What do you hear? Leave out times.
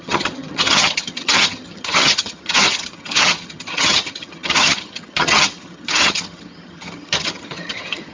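Repeated chopping blows from a blade striking wood.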